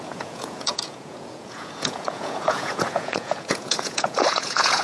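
Crunching footsteps on a gravel bank and a run of sharp clicks and knocks, starting about one and a half seconds in, as a small largemouth bass is handled and drops onto the stones at the water's edge.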